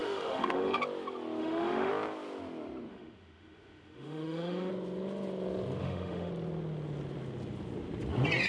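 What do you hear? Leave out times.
Dodge Charger doing donuts: the engine revs rise and fall with the throttle while the spinning rear tyres squeal on the asphalt.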